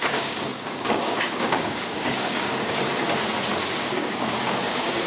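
Wire shopping cart being pushed across a hard store floor, its wheels and basket rattling continuously.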